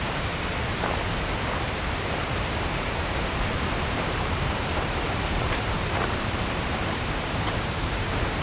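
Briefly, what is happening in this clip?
Steady rushing roar of fast-falling water, even and unbroken, with a few faint ticks over it.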